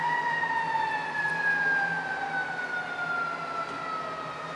Soundscapes > Urban
An emergency vehicle comes from the distance and passes by with siren and honking. A bit later another one comes by as well.
urban, emergency, firetruck, siren, city, street, field-recording, ambulance, traffic, ambience